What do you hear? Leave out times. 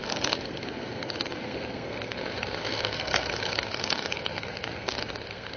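Motorcycle running at road speed, heard from a camera mounted on the bike: a steady engine drone with rushing road and wind noise.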